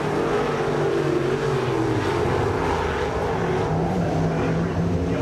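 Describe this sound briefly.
Dirt late model race cars' V8 engines running hard around a dirt oval: a steady, loud engine note whose pitch wavers slightly as the cars lap.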